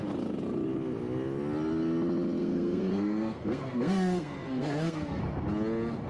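Suzuki RM85 two-stroke dirt bike engine revving hard while ridden. Its pitch climbs, holds steady for about two seconds, drops, then rises again in two quick blips past the middle before settling.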